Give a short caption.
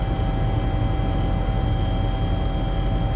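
Steady engine drone of an aircraft in flight, heard from on board, with several steady whining tones over a constant rumble.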